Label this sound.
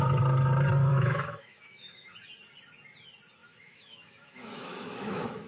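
lion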